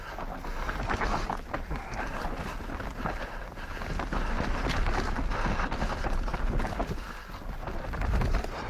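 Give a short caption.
Mountain bike descending rocky singletrack: tyres rolling over rock and dirt, with repeated knocks and rattles from the bike over the bumps, and wind on the microphone.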